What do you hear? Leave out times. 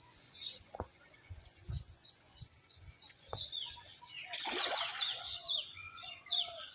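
Splashes in pond water.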